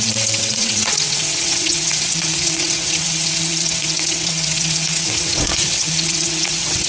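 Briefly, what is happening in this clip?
Sausage pieces and sliced garlic sizzling in oil in a non-stick frying pan, with a steady hiss and many small pops.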